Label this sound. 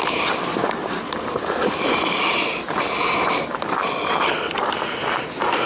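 breathing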